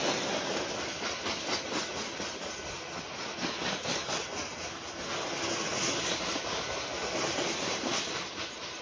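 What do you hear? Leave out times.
Freight cars of a BNSF mixed freight train rolling past close by: a steady rumble with the rhythmic clickety-clack of wheels over rail joints, swelling and easing as the cars go by.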